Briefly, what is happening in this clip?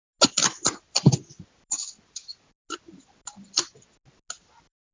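Scattered light clicks and taps at an irregular pace.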